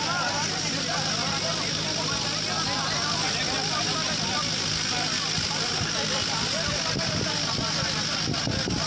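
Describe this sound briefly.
A group of men talking over one another in a dispute, heard at a distance as a jumble of voices, over a steady low engine hum.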